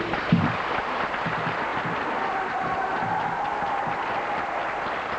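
Audience applauding, with one sharp thump about half a second in.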